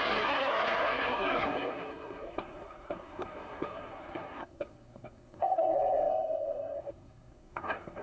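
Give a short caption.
A car pulling away.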